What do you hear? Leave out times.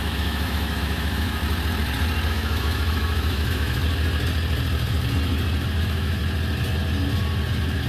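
Golf cart's swapped-in Predator gas engine idling steadily.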